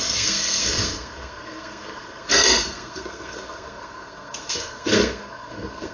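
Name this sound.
water tap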